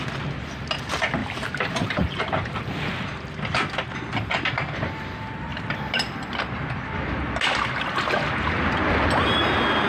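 Water sloshing around people wading, with scattered sharp metal clinks and knocks from hand work on an outboard motor's mounting bracket. About nine seconds in, a steady hum starts.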